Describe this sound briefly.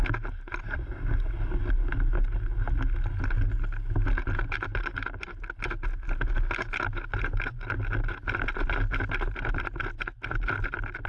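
Mountain bike riding fast down a dirt trail, recorded from a homemade helmet-mounted GoPro rotor: dense rattling and knocks from the bike over low wind rumble on the microphone, with a steady whine from the spinning rotor.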